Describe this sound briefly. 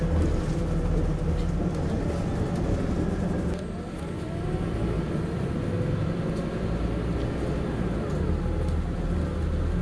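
Scania K94IB coach under way, heard from inside the saloon: a deep engine rumble with a whine from the ZF gearbox that glides up and down with road speed.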